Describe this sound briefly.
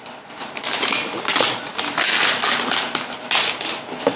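Hands handling a plastic spring toy pistol: irregular rustling and crinkling with small clicks.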